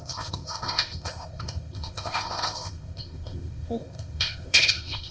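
Plastic measuring spoons clicking and scraping as powdered pectin is scooped and tipped into a pot of chopped peaches, a scatter of light irregular clicks.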